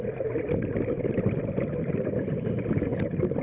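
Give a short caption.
Scuba diver breathing through a regulator underwater.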